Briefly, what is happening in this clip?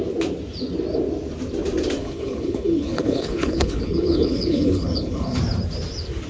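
Domestic pigeons cooing continuously, many birds overlapping.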